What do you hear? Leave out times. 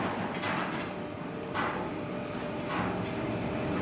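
Steady running of forging machinery, a continuous mechanical hum and rumble, with a few irregular metal clanks and knocks as red-hot steel is worked with tongs and a punch.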